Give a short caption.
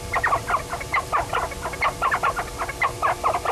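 Blacksmith lapwing calling.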